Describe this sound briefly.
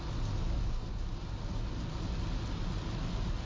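Car driving on a wet highway in the rain, heard from inside the cabin: a steady low rumble of engine and tyres on the wet road surface.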